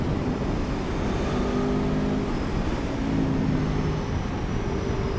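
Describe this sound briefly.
Aprilia Tuono V4 1100's 1077 cc V4 engine under way, its revs rising and falling repeatedly as the bike accelerates and slows, with wind rushing past.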